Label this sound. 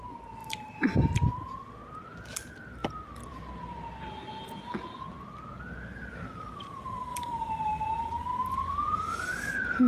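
siren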